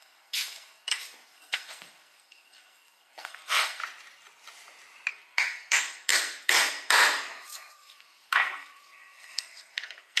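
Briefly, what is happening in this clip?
Metal hand tools (a ratchet wrench and a hammer) clanking and knocking against the cast-iron block of a Ford flathead V8 during teardown.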